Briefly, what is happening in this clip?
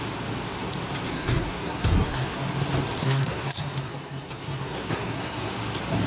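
Scattered small clicks and taps of metal tweezers and tiny parts against an iPhone 5's opened frame and the work mat during disassembly, a dozen or so short ticks at irregular intervals.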